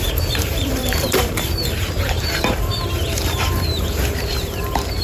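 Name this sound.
meat chopping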